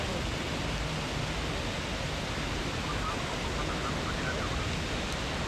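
Steady rushing and splashing of a large water fountain's spray, with faint voices about three seconds in.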